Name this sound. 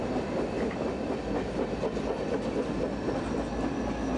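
freight train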